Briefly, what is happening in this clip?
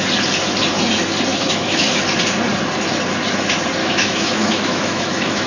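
Steady rushing noise like running water.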